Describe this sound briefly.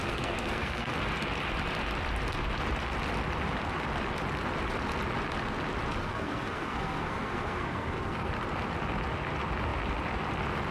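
Steady rain falling on a surface.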